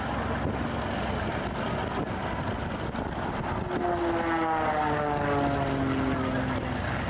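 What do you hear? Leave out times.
Single-engine aerobatic propeller plane in flight.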